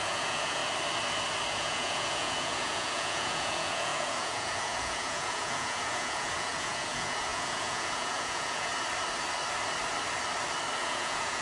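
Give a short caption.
Handheld electric hair dryer running steadily, a constant rush of blown air.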